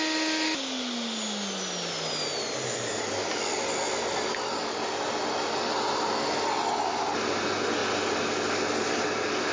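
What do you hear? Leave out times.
Electric plunge router running steadily, cutting a guitar body and its MDF template, with a dust-extraction vacuum running on the hose.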